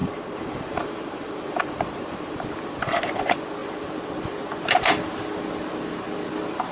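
Electrical tape being unrolled and wound around a soldered ABS-sensor wire splice: light crackling and small scattered clicks, with one louder sharp click about four and a half seconds in.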